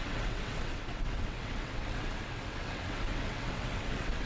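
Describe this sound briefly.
Volvo L180H wheel loader's diesel engine running steadily as the machine drives its wide steel bucket into a heap of sugar beets, a loud, even rumble with a rushing noise over it.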